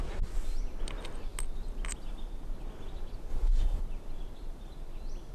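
Outdoor ambience with a steady low rumble on the microphone. A few short clicks of stones knocking together come in the first two seconds as rocks are picked over, and there are a few faint, short bird chirps.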